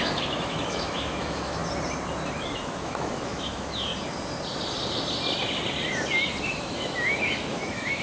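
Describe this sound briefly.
Songbirds chirping and trilling over a steady background hiss of open-air ambience.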